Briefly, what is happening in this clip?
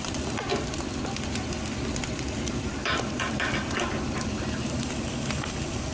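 Wet clicking and squelching as a knife works through raw marinated chicken.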